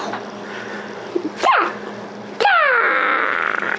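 A young child's playful wordless vocal noises: a short squeal about one and a half seconds in, then a louder, long call that slides down in pitch.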